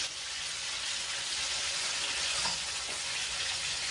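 Hot oil sizzling steadily in a kadhai as wet green gravy is poured onto frying chicken pieces, with a spatula stirring through it.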